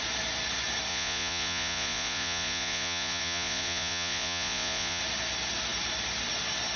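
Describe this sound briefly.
A sawmill band saw running, a loud, steady machine noise without breaks.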